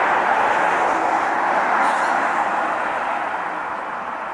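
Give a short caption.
A motor vehicle driving past.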